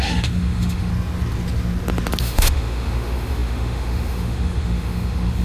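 A kitten gives one short mew right at the start, then a quick run of sharp clicks a little over two seconds in, all over a steady low hum.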